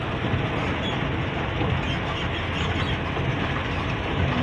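Sugarcane truck driving along a road, heard from inside its cab: a steady low engine rumble mixed with road noise.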